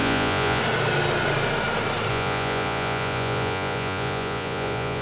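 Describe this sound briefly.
Motor vehicle passing close by.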